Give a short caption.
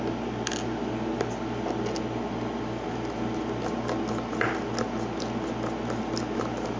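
Scattered small metal clicks and scrapes as a brass pin tumbler lock cylinder is taken apart by hand with a tool, its plug being worked out of the housing, over a steady low hum.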